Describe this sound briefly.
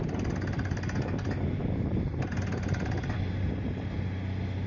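Truck-mounted water-well drilling rig running.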